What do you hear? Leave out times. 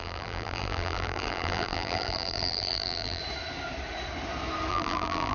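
Amtrak passenger train of Amfleet coaches passing close at speed.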